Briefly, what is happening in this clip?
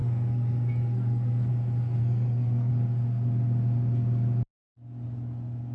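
Steady low hum of commercial kitchen equipment.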